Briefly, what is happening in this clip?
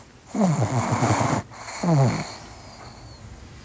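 Pug snoring: a run of rough, irregular breaths, several sliding down in pitch.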